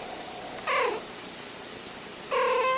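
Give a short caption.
Two domestic cats making a long run of short meows, one after another with brief pauses, many of them bending up and down in pitch.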